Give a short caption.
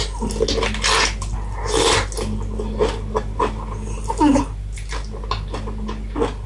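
Close-up eating sounds of a person chewing, biting and slurping spicy papaya salad with khanom jeen rice noodles, in irregular crunches and smacks.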